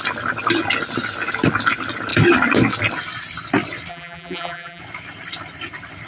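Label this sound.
rooster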